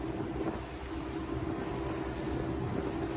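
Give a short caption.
Twin outboard motors running at speed, a steady drone over the rush of wind and water from the planing hull.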